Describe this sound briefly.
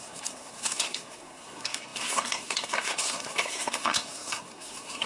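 Handling noise of paper and plastic: a folded paper instruction sheet being opened out and handled, with scattered short rustles and crackles, mixed with the crinkle of plastic parts bags.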